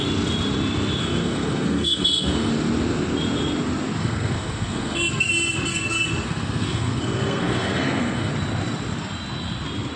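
Road traffic with vehicle engines running steadily. Short horn toots come about one and a half seconds in, and a run of quick horn beeps comes around the middle.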